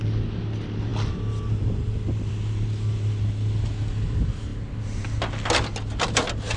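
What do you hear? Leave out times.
Pickup truck engine idling steadily.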